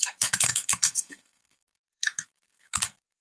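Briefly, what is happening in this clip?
Computer keyboard keys being pressed, faint.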